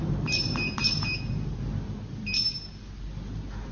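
Touchscreen control panel of a plasma skincare machine beeping at button presses while the energy level is set: a quick run of about four short high beeps with light taps about half a second in, then a single beep about two and a half seconds in.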